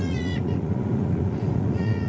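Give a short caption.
Bombardier DHC-8 Q400 cabin on approach with the landing gear down: the turboprops and propellers give a loud, steady low drone with a few steady higher tones.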